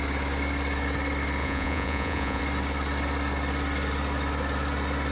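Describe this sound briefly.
Tractor diesel engine running steadily as the tractor works along a hop row with a mounted bine puller, tearing down hop bines.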